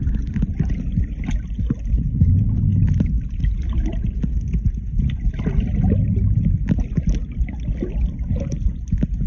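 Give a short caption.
Muffled underwater noise on a phone's microphone.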